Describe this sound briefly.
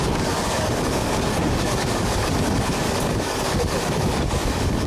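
MEMU electric train running at speed, heard from inside the carriage as a steady rush of wheel, rail and wind noise. A train horn sounds three long blasts.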